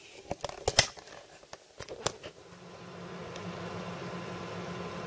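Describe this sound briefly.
A few clicks and knocks.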